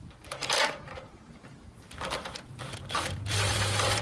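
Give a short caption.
Cordless DeWalt impact wrench with a 14 mm socket hammering out the bolts of a trailer tongue jack in several short bursts, amid clicks and knocks of metal on metal.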